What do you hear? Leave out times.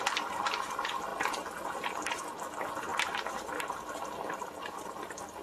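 Tomato-based shakshuka sauce sizzling and popping in a hot pan over seared chicken strips, heating toward a simmer. It fades gradually.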